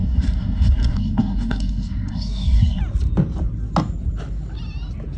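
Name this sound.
kitten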